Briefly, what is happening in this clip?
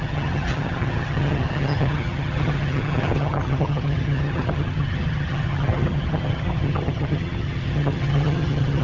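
A locomotive runs with a steady low hum as it pulls the train out of the station.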